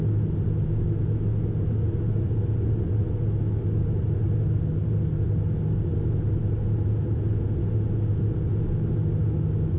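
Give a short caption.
Steady low drone inside the cockpit of a Cessna Citation Mustang in flight, from its twin Pratt & Whitney Canada PW615F turbofans and the air rushing past the cabin.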